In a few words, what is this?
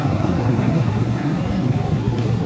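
vehicle horn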